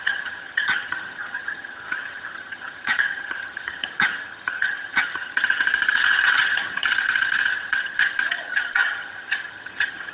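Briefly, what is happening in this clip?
Paintball markers firing: scattered single sharp pops.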